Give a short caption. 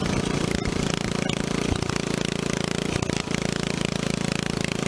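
Coleman CT200U mini bike's 196cc single-cylinder four-stroke engine running as the bike is ridden, its pitch rising and falling with the throttle.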